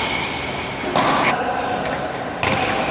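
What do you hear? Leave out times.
Table tennis balls knocking off bats and the table in a rally, several sharp clicks at uneven intervals, with more ball clatter from other tables in play.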